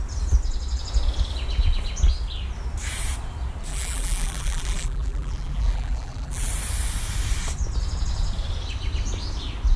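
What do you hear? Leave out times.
Aerosol spray paint can hissing in repeated short bursts, stopping and starting as the paint goes on.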